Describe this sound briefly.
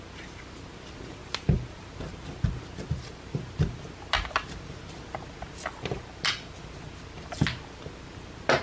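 Hands kneading Play-Doh and pressing a plastic letter cutter into it on a tabletop: scattered sharp clicks and taps, with a couple of dull thumps.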